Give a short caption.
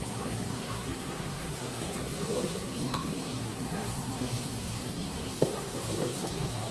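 Sliced onions sizzling steadily in hot oil in a nonstick pan, still pale and not yet browned, while a plastic spatula stirs them, with a few sharp knocks of the spatula against the pan.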